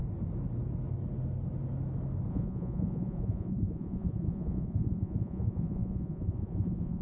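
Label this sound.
car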